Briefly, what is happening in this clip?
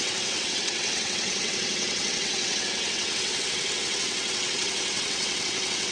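Ford Boss 302 small-block V8 idling steadily just after a cold start, heard from inside the pickup's cab.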